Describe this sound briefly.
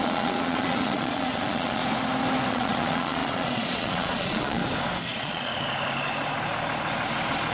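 Cummins 14.0-litre inline-six turbo diesel in a 2000 Sterling A9500 semi truck running, its engine speed rising and falling back several times, with a high whine that follows the revs.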